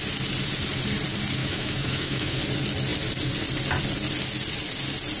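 Sliced zucchini, carrots and bell peppers sizzling steadily in oil in a frying pan, with a single light knock about three and a half seconds in.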